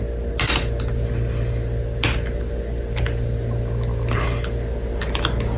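Scattered light clicks and taps of a screwdriver and a plastic twist-lock connector being worked and handled, the loudest about two-thirds of a second in, over a steady low hum.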